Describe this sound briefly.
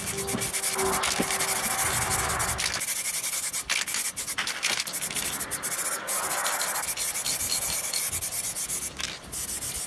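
Hand scrubbing and sanding the worn, flaking paint on an air compressor's steel pressure tank, a continuous scratchy rubbing that comes and goes with the strokes.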